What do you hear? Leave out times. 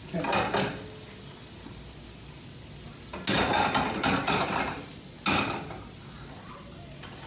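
Gnocchi sizzling in a hot stainless sauté pan over high heat while being stirred and pushed around with a wooden spoon: a low steady sizzle broken by irregular bursts of louder sizzling and scraping.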